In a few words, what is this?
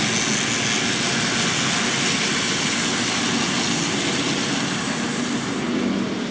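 model train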